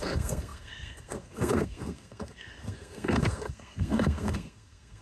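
Stiff TPU all-weather floor liner being slid and pushed into a truck's footwell: irregular scuffs, scrapes and knocks against carpet and seat trim, with a couple of short squeaks.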